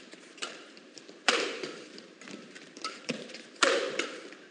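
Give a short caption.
Badminton rackets striking a shuttlecock back and forth in a rally: about nine sharp hits at irregular intervals, each with a short echo in the hall.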